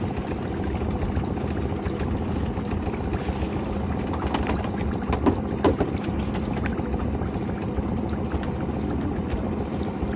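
Small boat's engine idling steadily, with water trickling and splashing against the hull. Two sharp knocks about halfway through are the loudest sounds.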